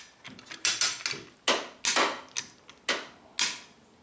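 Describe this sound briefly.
Hand-operated chain come-along being ratcheted tighter: about a dozen sharp metallic clacks of the lever, ratchet and chain at uneven intervals.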